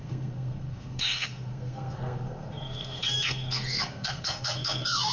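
Indian ringneck parakeet calling: one harsh screech about a second in, then a run of chattering calls with wavering, gliding pitch and a few sharp short squawks over the last three seconds.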